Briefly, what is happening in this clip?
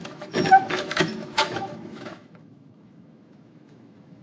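Light clicks and taps from handling a wooden lottery drum and its numbered balls.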